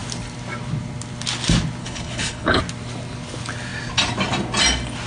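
Metal clamps clinking and knocking now and then against each other and the wood as they are set and tightened on a glued-up block: a few sharp, separate clicks.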